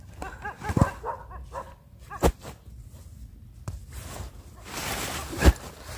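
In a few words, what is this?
dog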